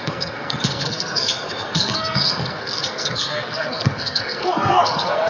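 Basketball dribbled on a hardwood court, with irregular bounces over a low arena background.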